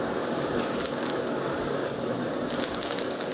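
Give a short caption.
Handheld kitchen blowtorch burning with a steady hissing flame, roasting scotch bonnet peppers and garlic on foil.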